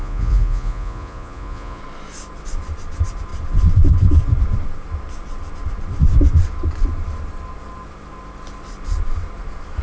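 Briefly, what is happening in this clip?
Paintbrush working acrylic paint onto a sketchbook page.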